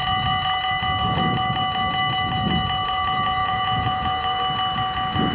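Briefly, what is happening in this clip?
Dutch level-crossing warning bells ringing in fast, even repeats as the half-barriers lower, over a low rumbling noise.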